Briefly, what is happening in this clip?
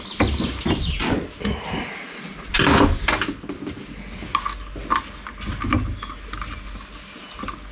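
Irregular clicks and knocks of metal parts and hand tools as a Kubota tractor starter motor is being reassembled.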